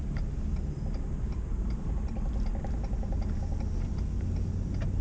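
Pickup truck on the move, its engine and road noise a steady low rumble heard inside the cab; the engine hum grows a little stronger near the end.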